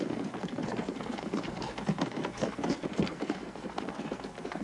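Hooves of several horses clopping over ground, an uneven, overlapping run of hoofbeats several a second.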